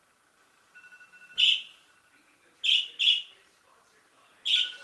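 Short, loud bird-like chirps, four in all, two of them in quick succession around the middle, over faint thin steady tones.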